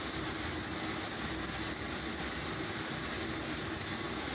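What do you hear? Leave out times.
Vertical machining centre cutting a borewell drill bit part: the spindle runs steadily under a flood of coolant that hisses and splashes.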